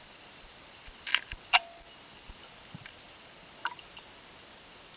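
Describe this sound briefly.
Underwater ambience picked up by a camera under the sea: a steady faint hiss with about eight sharp, irregular clicks and pops, a few of them loud and briefly ringing.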